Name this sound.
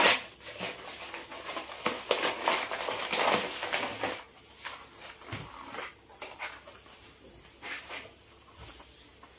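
paper packaging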